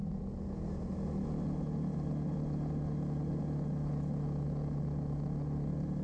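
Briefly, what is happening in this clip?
Bajaj Pulsar NS200 motorcycle engine and exhaust running at a steady cruise while riding.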